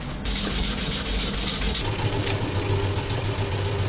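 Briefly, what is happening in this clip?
A round metal part of a Rolex Datejust case rubbed by hand in circles over abrasive paper laid on a flat block.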